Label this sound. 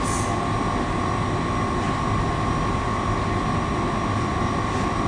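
room tone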